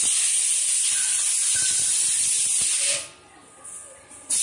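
Compressed-air blow gun hissing in a long blast over an open rubber compression mold. It cuts off sharply about three seconds in and starts again near the end.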